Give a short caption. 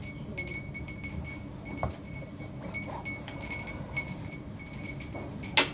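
Sharp clicks and clinks as a window curtain is handled and drawn.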